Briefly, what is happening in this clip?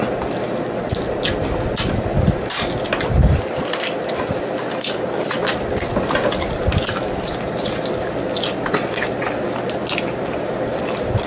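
Close-miked eating: lips smacking and mouth sucking and gnawing meat off sticky chicken wing bones, with many short wet clicks scattered throughout. A faint steady hum runs underneath.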